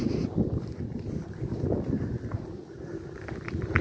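Wind buffeting a handheld camera's microphone: an uneven, gusting rumble, with a few light clicks near the end.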